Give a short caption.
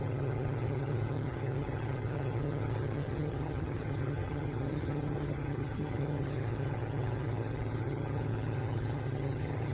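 Engine-driven pressure washer running steadily, a constant even drone while the roof is being jet-cleaned.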